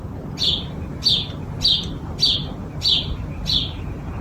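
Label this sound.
bird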